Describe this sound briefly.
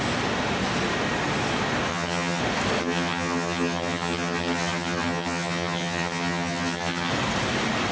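Roland Favorit sheet-fed offset printing press running.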